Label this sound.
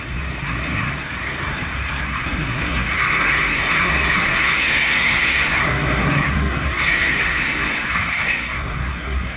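wind noise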